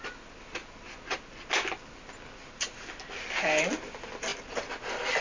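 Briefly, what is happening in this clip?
A box being opened by hand: scattered sharp clicks and crinkles of its packaging.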